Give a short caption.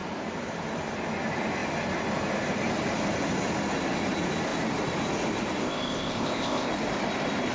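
VR Dr13 twin-engined diesel locomotive running under power as it moves a train of coaches past.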